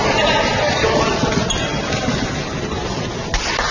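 Basketball bouncing on a hardwood gym floor: two sharp bounces near the end, over the steady background murmur of the gym crowd.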